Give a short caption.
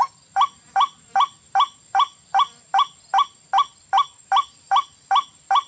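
Watercock calls.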